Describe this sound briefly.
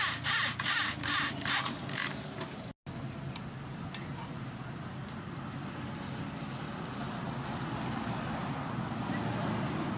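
Corded electric drill boring through a steel mounting plate into a wooden block.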